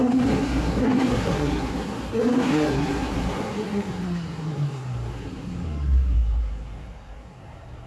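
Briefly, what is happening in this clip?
Exhaust of a 2003 Nissan Fairlady Z (Z33) with its 3.5-litre V6 breathing through an FGK (Fujitsubo) aftermarket muffler, revved while parked: about five quick throttle blips, each rev rising sharply and falling away.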